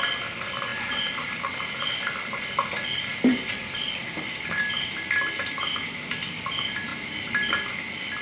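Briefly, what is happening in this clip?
Hot water trickling from a gooseneck kettle onto V60 coffee grounds, with brewed coffee dripping into the glass server below.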